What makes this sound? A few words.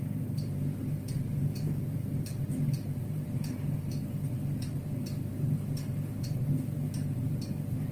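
ticking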